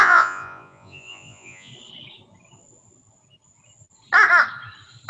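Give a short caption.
Fish crow giving its short nasal 'nuh-uh' call.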